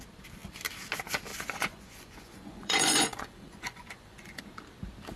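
A sharpened hollow brass tube punched through a sheet of paper: light paper rustling and scraping, then one short, loud crunch about three seconds in, and a softer one near the end.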